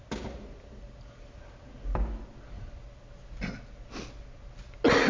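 Room noise in a quiet hall: a few scattered knocks and shuffles, then a loud, brief burst of clattering noise near the end.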